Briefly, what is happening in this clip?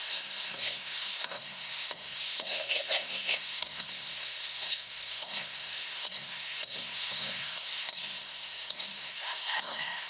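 Red ant eggs stir-frying in a hot steel wok: a steady sizzle with a metal spatula scraping and clicking against the pan as the food is turned.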